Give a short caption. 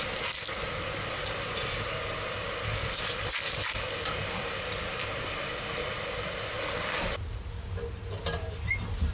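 Kettle on a wood-burning stove hissing steadily as it heats.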